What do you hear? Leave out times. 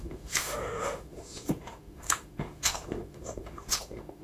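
A person chewing pieces of sundae (Korean blood sausage) close to the microphone: irregular wet mouth clicks and smacks, several in a row with short pauses between them, the sausage chewy in texture.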